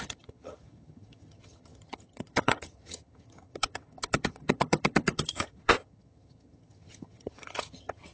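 Sharp metallic clicks and clatter of small microwave-oven parts being handled with hand tools and dropped onto concrete, with a fast run of clicks in the middle.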